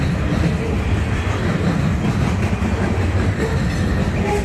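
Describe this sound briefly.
Freight cars of a trash train rolling past: a loud, steady rumble of steel wheels on rail that does not let up, with a few faint clicks along the way.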